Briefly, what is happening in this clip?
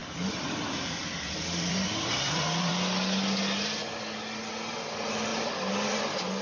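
Off-road 4x4's engine revving hard under load.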